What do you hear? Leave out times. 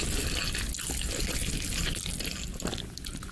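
Close-miked eating: chewing and biting with many short, irregular crunchy and wet mouth clicks, from a person eating rice with spicy shredded chicken and beef-fat satay.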